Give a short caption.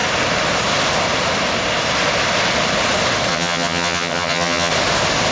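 Old Faithful geyser erupting.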